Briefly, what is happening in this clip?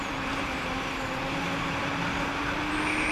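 Jet ski engine running under way over rushing wind and water.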